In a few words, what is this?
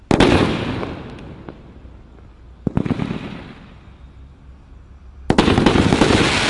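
fireworks cake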